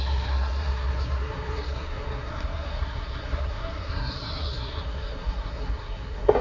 all the mornings of the ... - apr 13 2013 sat